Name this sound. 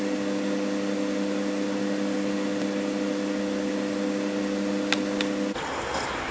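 helicopter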